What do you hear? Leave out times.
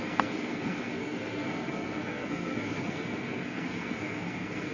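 Automatic tunnel car wash heard from inside the car: a steady rumble of machinery and spray as hanging cloth strips sweep over the windscreen.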